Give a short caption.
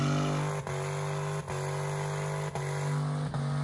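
Dodge Dakota V8 held at steady high revs in a burnout, the rear tyres spinning against the pavement.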